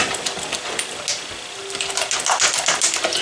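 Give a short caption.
A utensil scraping and clicking against a glass mixing bowl as thick cream cheese icing is stirred by hand.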